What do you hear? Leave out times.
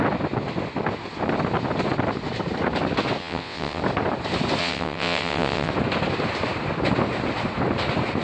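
Passenger train coach running at speed on the track, heard through an open window: a loud, continuous rattle and clatter, with wind buffeting the microphone.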